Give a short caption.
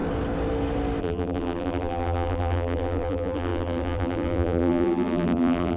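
Yamaha R1M's crossplane inline-four running through a decat Black Widow aftermarket exhaust, heard from on board in a tunnel.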